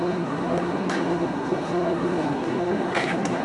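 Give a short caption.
Arc welding on the aluminum stub of a transmission case.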